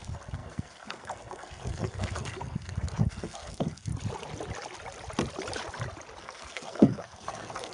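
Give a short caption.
Kayak paddle strokes: a double-bladed paddle dipping and splashing in the river as a tandem kayak is paddled along, with wind buffeting the microphone.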